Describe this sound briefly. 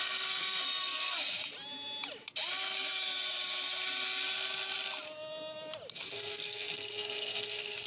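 Small electric gear motors of a toy remote-control excavator whining as its boom and bucket move, with a gritty gear rattle on top.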